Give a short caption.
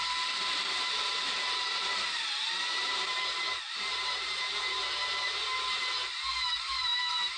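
Corded handheld electric woodworking tool working a hardwood slab.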